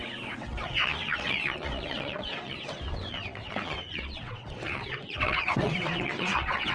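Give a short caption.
A flock of caged young layer hens (pullets) clucking while they eat, many short falling calls overlapping.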